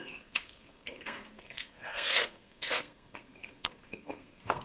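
Close-up mouth sounds of a person chewing soft boiled beef: faint wet smacks and small clicks, with two short breathy hisses about two and three seconds in.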